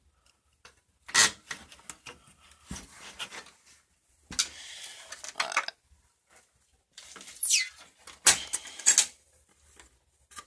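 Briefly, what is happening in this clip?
Handling noises of someone working one-handed.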